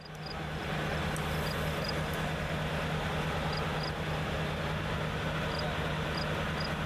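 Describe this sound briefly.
A freight train passing.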